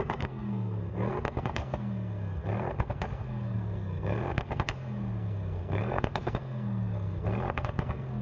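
Audi RS6 Avant's twin-turbo V8 revved hard while standing, about six quick blips roughly a second and a half apart. Each rise and fall in revs is topped by a spray of sharp exhaust crackles and pops.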